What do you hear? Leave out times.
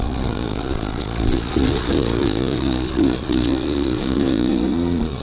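Dirt bike engine pulling at low speed, the throttle opening and closing again and again so the engine note keeps rising and falling.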